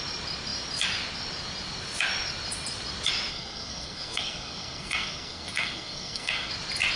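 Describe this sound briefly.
Chef's knife chopping celery and onion on a wooden cutting board.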